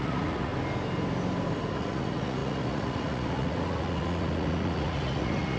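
Steady low mechanical drone with a few faint held tones, unchanging throughout.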